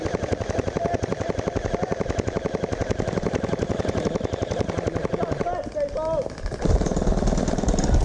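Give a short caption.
Electric gel blaster firing on full auto.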